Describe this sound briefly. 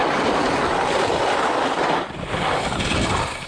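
Skis scraping and carving over packed snow.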